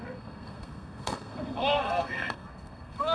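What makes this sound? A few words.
baseball bat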